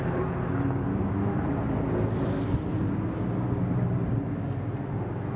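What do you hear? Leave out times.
Ferrari sports car engines on a race track.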